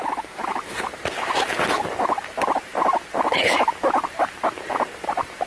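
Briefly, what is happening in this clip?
Guinea pig whimpering.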